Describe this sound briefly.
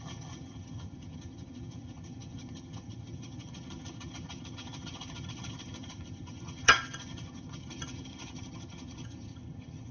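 A few sharp clinks of a ceramic shaving mug being handled.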